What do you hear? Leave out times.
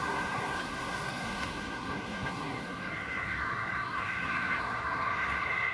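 Two-tone hi-lo sirens of Dutch emergency vehicles wailing over passing traffic.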